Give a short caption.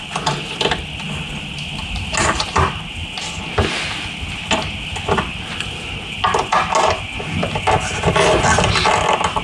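Irregular clicks, taps and rubbing of hand work on metal and plastic parts, coming in clusters with short pauses, over a faint steady hiss.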